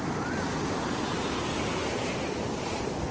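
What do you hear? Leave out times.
Ocean surf breaking and washing around the shallows: a steady rush of water that swells a little now and then.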